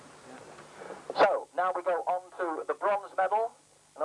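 An announcer speaking over a public-address system. The speech starts about a second in, after faint background noise.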